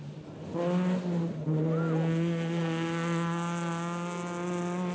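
Rally car's engine at high revs on a gravel stage, coming in hard about a second in, dipping briefly for a gear change, then held at a steady high pitch, with a hiss of gravel under the tyres.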